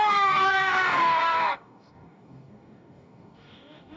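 A man's long scream of grief turning to rage, held at one pitch for about two seconds and then cut off sharply. Near silence follows, with a faint murmur near the end.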